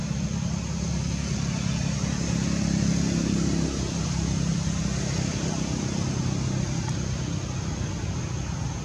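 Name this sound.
vehicle engine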